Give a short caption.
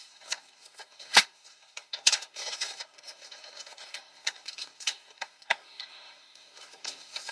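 Plastic clicks, taps and rustling of SATA and power cables being handled, routed and plugged in inside a PC case, in irregular clusters with a few short pauses.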